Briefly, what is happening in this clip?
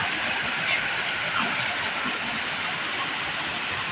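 Steady rushing and splashing of swimming-pool water around a child swimming.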